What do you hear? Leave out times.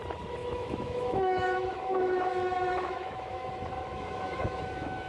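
Inside a suburban electric local train running between stations: the wheels click over rail joints, and a steady whine rises slowly in pitch as the train gathers speed.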